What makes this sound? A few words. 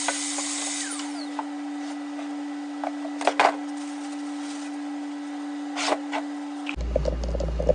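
shop vacuum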